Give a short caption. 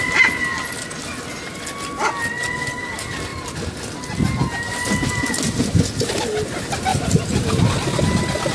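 Herring gulls calling.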